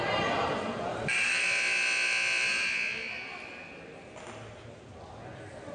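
Gym scoreboard horn sounding once: a loud, steady buzz that cuts in suddenly about a second in, holds for about a second and a half, then dies away in the hall.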